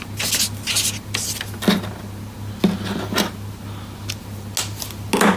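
Blender pen stroked quickly across scrap paper, a run of scratchy strokes to wipe the colour off its tip, followed by several light knocks and paper handling on the desk, the sharpest knock near the end.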